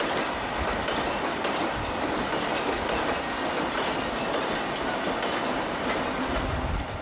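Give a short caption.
Rake of HAA merry-go-round coal hopper wagons rolling past, wheels clattering over rail joints.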